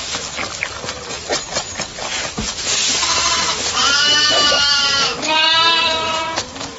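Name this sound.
lamb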